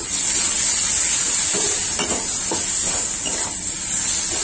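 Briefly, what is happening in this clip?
Ground spices and sliced vegetables frying in hot oil in a metal kadai.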